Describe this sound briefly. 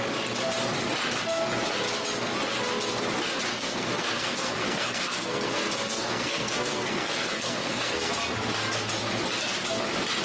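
Taffy cutting-and-wrapping machine running: a fast, even mechanical clatter of many small clicks as its rollers feed the taffy rope and the mechanism cuts and wraps the pieces.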